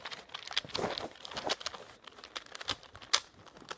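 Plastic Megaminx twisty puzzle being scrambled: an irregular run of quick clicks and clatters as its faces are turned by hand.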